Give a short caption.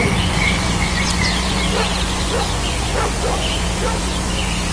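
Farmyard ambience: chickens calling and a rooster crowing.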